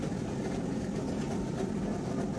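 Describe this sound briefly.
Flywheel-driven mechanical power presses running, a loud steady machine hum.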